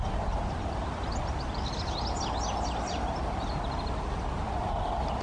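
Small birds in the trees giving quick high chirps and twitters, with a burst about one and a half seconds in, over a low outdoor rumble of wind and footsteps.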